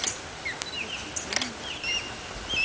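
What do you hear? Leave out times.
Ospreys calling: a string of short, high whistled chirps, many hooked or rising in pitch, with a few sharp clicks among them.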